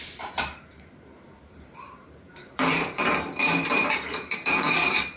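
A metal spoon stirring and scraping in a small non-stick pan of hot ghee with mustard seeds and cumin. It is a busy run of scraping and clinking that starts about two and a half seconds in, after a single faint clink about half a second in.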